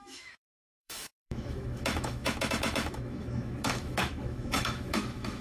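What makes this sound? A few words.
tapping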